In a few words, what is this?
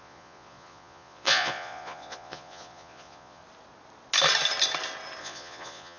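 disc golf basket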